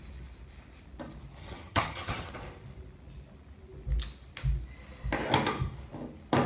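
Light clicks and knocks of plastic felt-tip markers being handled, capped and set down on a tabletop among other markers. The loudest knock comes near the end.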